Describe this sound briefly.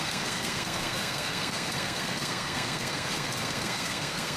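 Line-shaft machine shop running under steam power: overhead shafting, flat belts and a belt-driven lathe turn with a steady clattering rumble and a thin, steady high tone, unchanged throughout.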